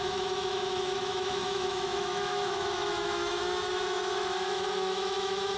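Brushless motors and propellers of a ZMR250 FPV racing quadcopter whining steadily in flight. The pitch dips briefly about two and a half seconds in, then climbs back.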